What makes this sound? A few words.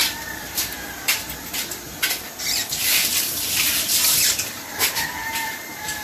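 rooster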